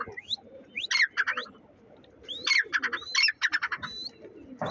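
Grey francolin calling: shrill notes that sweep quickly upward, each followed by a run of rapid pulses, in three bouts.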